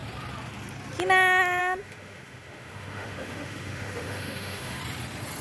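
A vehicle horn sounds once, a single steady note a little under a second long, over a steady low rumble of vehicles.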